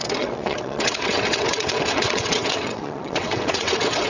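A heavy London hire bike with a front carrier rack clattering down a flight of stone steps: a fast, uneven run of knocks and rattles as the wheels drop from step to step.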